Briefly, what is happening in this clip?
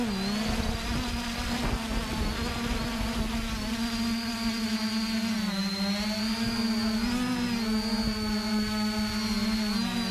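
Drone's motors and propellers buzzing, heard from its onboard camera.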